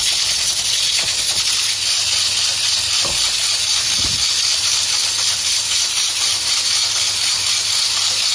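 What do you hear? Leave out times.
Wire whisk beating thick chocolate cake batter in a glass bowl.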